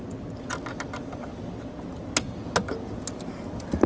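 Small plastic clicks and rattles of wiring-harness connectors being unplugged and handled, a cluster about a second in and a few sharper single clicks in the second half, over a low steady background hum.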